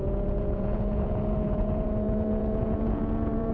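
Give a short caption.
Triumph Daytona 675R's three-cylinder engine heard from on board at speed under throttle.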